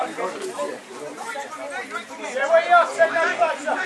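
Indistinct chatter of spectators' voices close by, softer at first and louder near the end.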